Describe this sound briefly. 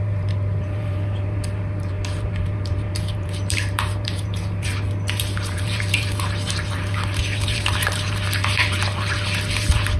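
A silicone spatula scrapes and stirs creamed butter and sugar in a bowl.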